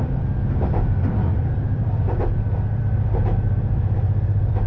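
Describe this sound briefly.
KiHa 20-series diesel railcar under way, heard from inside the car: its DMH17 diesel engine drones steadily, with the wheels clicking over rail joints.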